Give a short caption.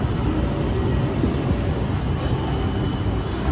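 Street ambience: a steady low rumble of traffic.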